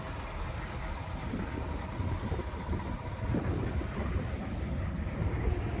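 GM pickup's 6.5-litre V8 diesel idling with a steady low rumble.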